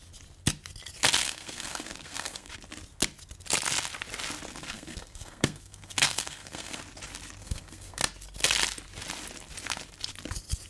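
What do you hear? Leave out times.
Powder-coated chalk blocks crushed in the hands.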